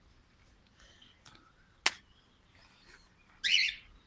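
Sun conure giving a short harsh squawk about three and a half seconds in, with faint chirps before it. A single sharp click comes a little past halfway.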